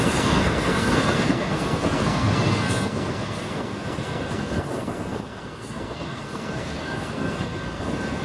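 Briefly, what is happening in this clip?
Florida East Coast Railway intermodal freight train's cars rolling past a grade crossing: a steady, loud noise of steel wheels on rail.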